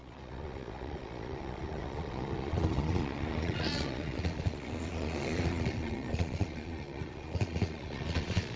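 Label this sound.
train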